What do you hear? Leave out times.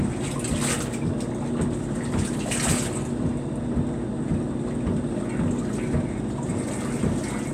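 Maytag wringer washer running.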